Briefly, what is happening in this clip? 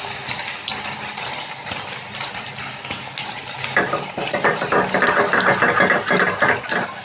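Hot oil deep-frying pieces of leftover chapati, sizzling steadily with many small pops and crackles.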